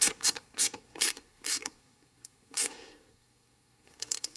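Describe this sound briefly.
Hand tools working on a truck engine.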